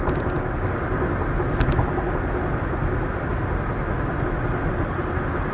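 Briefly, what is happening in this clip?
Steady road and engine noise inside a car's cabin at highway speed.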